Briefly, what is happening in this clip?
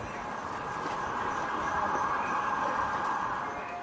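City street noise with traffic.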